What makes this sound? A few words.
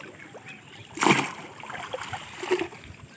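water splash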